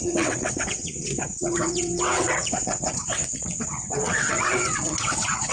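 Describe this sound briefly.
Chickens clucking quietly while feeding, a few short calls scattered through.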